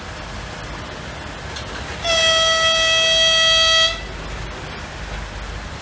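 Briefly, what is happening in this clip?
2M62 twin-section diesel locomotive sounding its horn.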